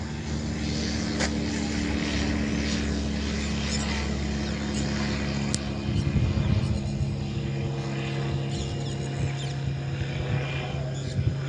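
Steady engine drone of a small single-engine propeller plane flying overhead. Its tone drops a little about six seconds in.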